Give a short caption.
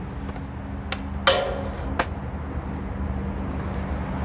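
Skateboard on concrete: a steady rolling rumble from the wheels, broken by sharp wooden clacks of tail pops and landings.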